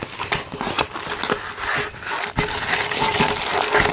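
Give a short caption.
Cardboard box and plastic wrapping rustling and crinkling in the hands as a flat, notebook-style water bottle is unpacked.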